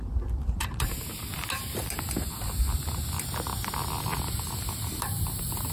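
Air hissing steadily out of a fat bike's front tyre valve as it is held open to deflate the tyre, starting about half a second in, with a few sharp clicks from the valve.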